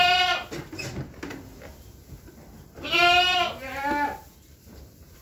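Goats bleating: two loud, wavering bleats about three seconds apart, the second followed at once by a shorter one.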